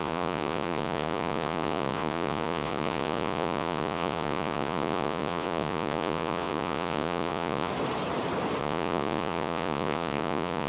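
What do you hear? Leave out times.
Steady rain sound, even and unchanging in level: the calm background track of a subliminal audio.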